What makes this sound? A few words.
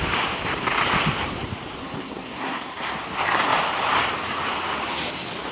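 skis on snow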